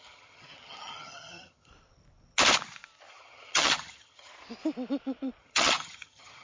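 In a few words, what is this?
rifle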